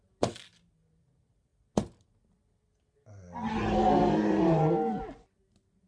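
Two sharp knocks about a second and a half apart, then a loud roar given for a toy dinosaur, lasting about two seconds and wavering in pitch.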